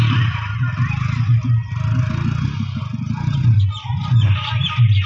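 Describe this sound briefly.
Yamaha R15 V4's single-cylinder engine revved up and down again and again while the rear tyre spins in a muddy puddle, with a steady hiss of spraying mud and water.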